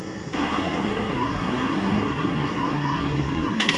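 A siren wailing in quick rise-and-fall cycles, about three a second, that starts about half a second in over a steady hiss. A brief rattle or click comes near the end.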